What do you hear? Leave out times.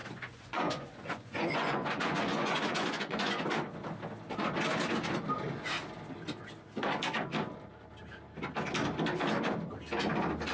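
Ratchet straps and clamps being handled and hooked across an aluminium boat hull: a busy run of clicks, clinks and knocks from metal hooks, ratchets and clamps against the sheet aluminium.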